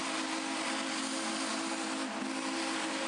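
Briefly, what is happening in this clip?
Steam whistle of Shay geared steam locomotive #5 blowing over a hiss of steam.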